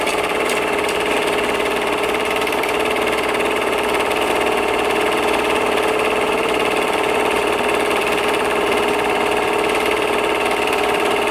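Logo intro sound: a sharp hit, then a dense, steady drone of layered tones that holds at an even level.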